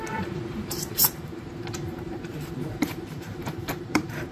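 Scattered light metallic clicks and taps of a hand tool on a Bajaj Pulsar 150 engine's flywheel and timing parts, with a sharper click about a second in. They come while the timing is being set. A faint steady hum runs underneath.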